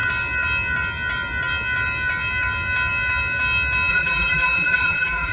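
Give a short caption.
Railroad crossing warning bells ringing steadily with a rapid, even beat. Under them.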